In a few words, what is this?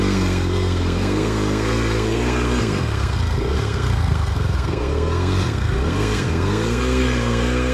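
motorcycle engine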